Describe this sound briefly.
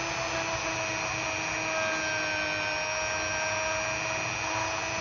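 Dremel rotary tool running with a steady whine, its small bit scrubbing dirt off the sheet-metal firebox of a Mamod model steam engine.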